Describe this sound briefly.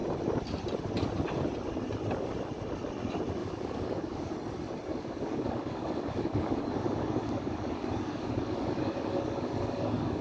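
A 33-tonne Hidromek HMK 310 crawler excavator's diesel engine running steadily under working load while its hydraulics move the boom and bucket in the dirt. A few faint clicks and short whines are heard over it.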